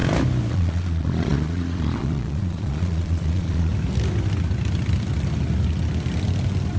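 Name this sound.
motorcycle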